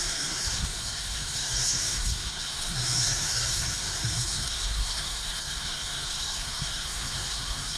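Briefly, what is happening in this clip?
Airflow of a paraglider in flight rushing over the camera's microphone: a steady hissing wind noise that swells and eases in uneven gusts.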